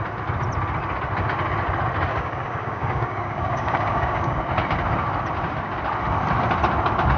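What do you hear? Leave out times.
A train running along the line: steady rumble and rail noise with faint clicks from the wheels.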